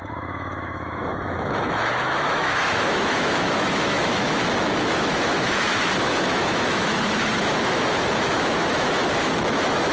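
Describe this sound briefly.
Ducati Scrambler motorcycle engine running low and steady.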